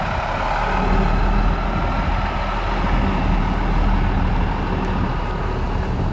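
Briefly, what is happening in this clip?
Semi truck's diesel engine running steadily at low revs while towing a long boat trailer.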